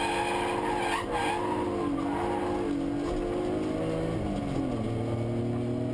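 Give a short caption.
BMW E36 323ti Compact's 2.5-litre straight-six heard from inside the cabin, running hard on a track.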